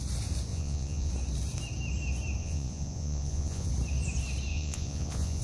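Outdoor ambience: a steady high insect drone and a short rapid trill heard three times, over a low rumble on the microphone, with a couple of faint clicks near the end.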